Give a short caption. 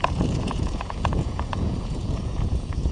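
Mountain bike riding down a rough dirt and gravel trail.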